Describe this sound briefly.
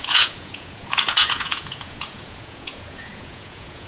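Plastic Rubik's Cube being turned by hand: three quick runs of clicking layer turns, with pauses between.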